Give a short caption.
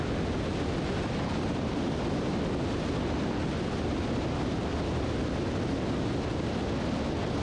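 Cessna 152 light aircraft heard from a wing-mounted camera: a steady, loud rush of airflow over the microphone mixed with the plane's engine noise, unbroken throughout.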